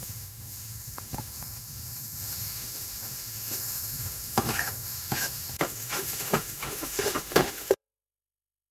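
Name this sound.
frying onions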